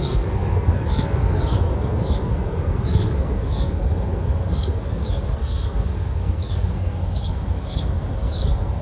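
Low, steady rumble of a departing Boeing 787's jet engines as it climbs away. A small bird chirps over it the whole time, in short high chirps every half second or so.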